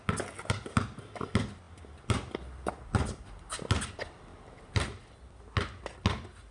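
A basketball being dribbled, bouncing repeatedly on hard ground: quick bounces at first, slowing to about one a second.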